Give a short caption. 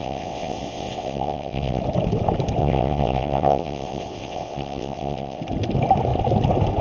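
A scuba diver breathing through a regulator, heard underwater.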